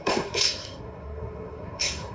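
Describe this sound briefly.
A few short scratchy rasps.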